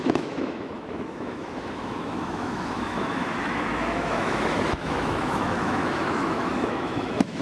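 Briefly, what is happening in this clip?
Aerial fireworks bursting overhead, with many rapid crackles and pops from crackling stars.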